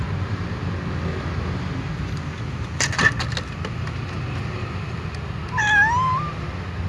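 A cat meows once about five and a half seconds in, a short call that dips in pitch and then rises. A few sharp clicks come about two and a half seconds in, over a steady low rumble.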